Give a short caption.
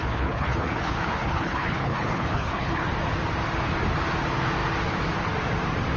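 Steady outdoor traffic noise, a low rumble and hiss with a faint steady hum running under it.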